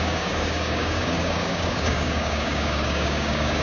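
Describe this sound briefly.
Sonalika DI 60 tractor's diesel engine running hard under load, its low note swelling and easing several times as the stuck tractor and loaded trailer strain to pull out of soft ground.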